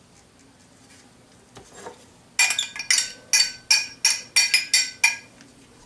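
A metal spoon tapping and scraping against a clear glass measuring cup, knocking out the last of the olive oil and herbs. There are about eight quick, ringing clinks, about three a second, starting nearly two and a half seconds in.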